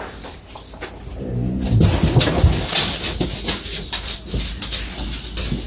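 A dog gives a short low groan, followed by scratchy rustling and clicks as thick dog fur rubs against the phone's microphone.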